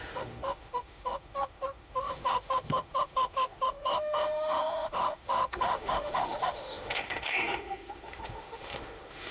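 Domestic hens clucking: a run of short, quick clucks, about three a second, with a longer drawn-out note in the middle. Near the end there is a single sharp click, the loudest sound.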